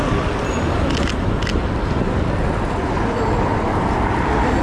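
Steady city street noise of traffic and rain, with the Sony A7IV's shutter clicking about a second in and again half a second later.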